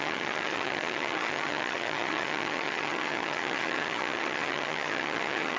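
Heavy rain falling on a spandek steel roof, heard from beneath through a foil-faced sound-damping lining, as a steady, dense hiss.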